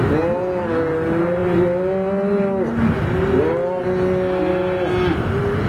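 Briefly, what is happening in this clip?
Calves bawling over and over, many long overlapping calls, one after another with hardly a break.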